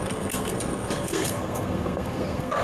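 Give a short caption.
Small scissors snipping and scraping at the wire braid and foil of a coaxial antenna cable's stripped end. It is a scatter of small, irregular clicks and snips.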